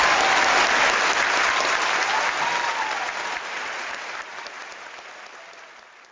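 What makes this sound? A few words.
applause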